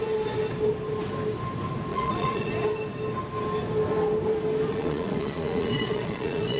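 Train wheels running on the rails with a steady noise and tone, squealing in high tones against the rail about two and a half seconds in and again near the end.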